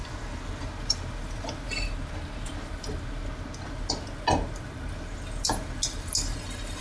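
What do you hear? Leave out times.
Ground meat and diced tomatoes sizzling in a wok: a faint steady hiss with irregular pops and spits.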